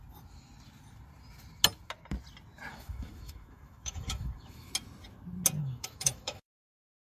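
Metal spanner clicking and clinking as it is worked on the auxiliary belt tensioner's adjusting bolt, over rustling of a hand among hoses; a handful of sharp clicks, and the sound cuts off abruptly near the end.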